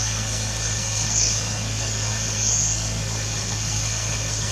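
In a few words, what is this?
animal calls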